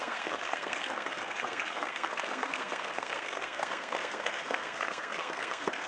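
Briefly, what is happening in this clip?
Large audience applauding, a dense, steady clapping that holds level throughout.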